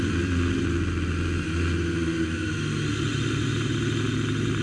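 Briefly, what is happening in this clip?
MJX X101 quadcopter's motors and propellers buzzing loudly, heard close up from the GoPro mounted on the drone. The pitch of the several tones wanders up and down as the throttle changes in flight.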